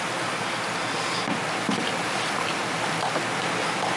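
A person chewing a mouthful of freeze-dried granola cereal softened in cold water, with small mouth clicks and one sharp click about a third of the way in, over a steady hiss.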